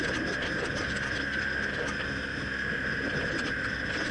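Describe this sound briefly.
BMW R1200CL motorcycle under way, its flat-twin boxer engine running steadily with road and wind noise.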